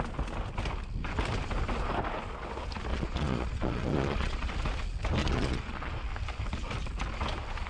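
Mountain bike riding fast down a dry dirt trail: a constant low rumble of wind buffeting the microphone, with tyres rolling over dirt and rocks and irregular knocks and rattles from the bike.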